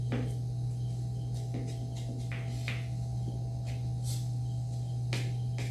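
Kitchen knife cutting through set chickpea and jaggery barfi in an aluminium tray: the blade scrapes through the crumbly slab and clicks against the tray bottom, a scattering of short strokes and taps. A steady low electrical hum sits underneath.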